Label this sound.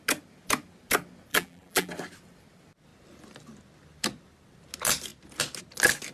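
slime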